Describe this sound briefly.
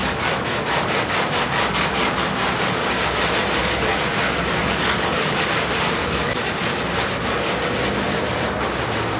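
Stiff-bristled hand brush scrubbing a wet, soapy rug in rapid back-and-forth strokes, a continuous scratchy rubbing.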